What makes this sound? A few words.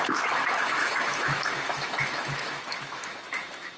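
crowd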